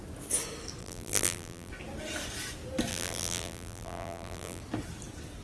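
Fingers scraping and gathering food on a stainless steel plate, with a few short sharp clinks against the metal and eating sounds.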